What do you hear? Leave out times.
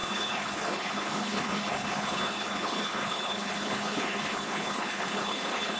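Food processor motor running steadily with a constant whine as it purées chickpeas into hummus.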